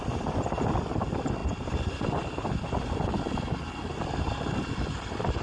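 Kobelco SK140 excavator's diesel engine running under load as it digs and lifts a bucket of soil, an uneven, steady rumble.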